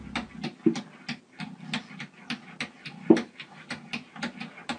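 A cat's paws tapping and batting against a mirror: a quick, uneven run of faint light taps, about three or four a second, with a couple of heavier knocks among them.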